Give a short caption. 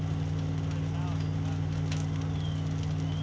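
A steady low engine hum runs throughout, with the crackle of a burning wooden building and faint distant voices.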